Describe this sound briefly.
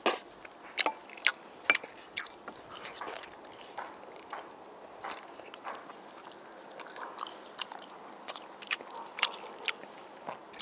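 Close-up chewing and biting of spicy braised pork ribs: wet mouth clicks and smacks at irregular intervals.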